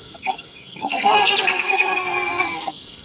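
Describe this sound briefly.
A downy white stork chick calling over and over.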